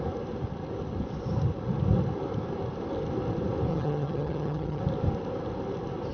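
Wind buffeting the microphone of a small handlebar-mounted camera on a bicycle moving at speed, mixed with the rumble of tyres on asphalt: a steady, gusty low rumble.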